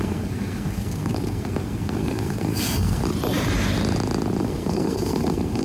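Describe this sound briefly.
A domestic orange-and-white cat purring steadily while being stroked under the chin.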